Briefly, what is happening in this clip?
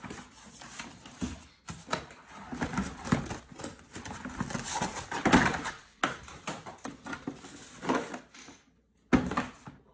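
Cardboard box and its packaging being opened and handled by hand.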